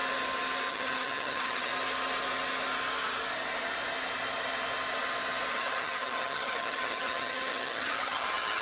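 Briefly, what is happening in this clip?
Hair dryer with a nozzle attachment, running on its high setting.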